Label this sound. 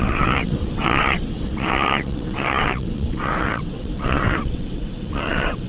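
barn owl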